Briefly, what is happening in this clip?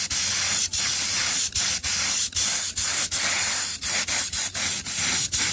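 Compressed-air paint spray gun spraying a coat of paint: a steady loud hiss broken by many very short gaps.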